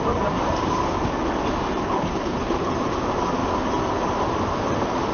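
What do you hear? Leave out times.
An AnsaldoBreda metro train running along the track, heard from inside the passenger car: a steady running noise with a faint high whine.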